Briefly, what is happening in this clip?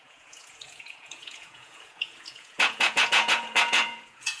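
Hot oil sizzling and crackling as minced-mutton patties deep-fry in a kadhai.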